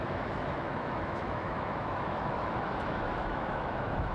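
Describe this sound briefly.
Jet engines of a four-engine Boeing 747-400 freighter roaring as it climbs away after takeoff.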